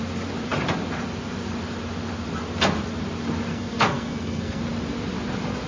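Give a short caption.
CAT 320D excavator's six-cylinder diesel engine running steadily under load while it digs on a rock slope, with irregular sharp knocks and clanks of the steel bucket striking and scraping rock.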